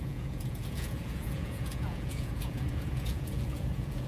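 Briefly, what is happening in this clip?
Steady low rumble of a moving vehicle heard from inside it, with a faint steady hum and indistinct voices in the background.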